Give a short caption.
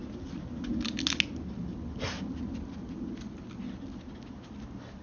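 A dog sniffing at the ground.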